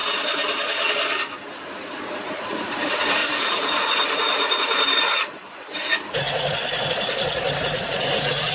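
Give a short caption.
Bandsaw cutting a wooden board in four passes, the sound dropping between passes while the blade runs free.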